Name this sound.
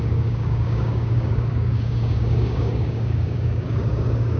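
waves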